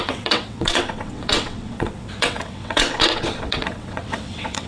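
Small hard plastic toy parts clicking and tapping against each other and the fingers as they are handled and fitted together, in irregular sharp clicks.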